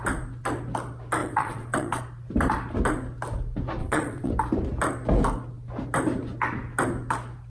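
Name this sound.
table tennis ball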